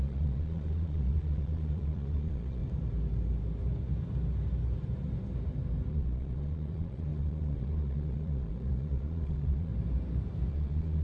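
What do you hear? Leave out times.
Steady low-pitched cabin noise inside an Embraer 195 airliner descending on approach: the rumble of its engines and the airflow, with a faint steady hum over it.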